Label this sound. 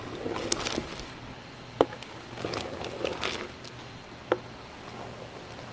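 liquid pouring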